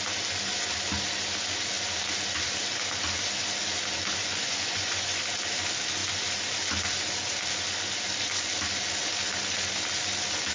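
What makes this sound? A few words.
frying food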